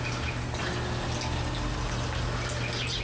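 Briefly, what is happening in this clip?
Room tone: a steady low hum with scattered small clicks and ticks and a few short, faint high chirps.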